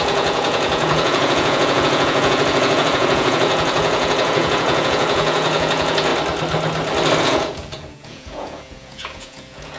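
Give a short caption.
Electric domestic sewing machine stitching a fabric shoulder strap.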